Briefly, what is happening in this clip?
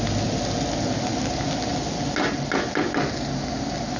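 Julienned onion, carrot and green pepper sizzling steadily as they fry in oil in a nonstick pan.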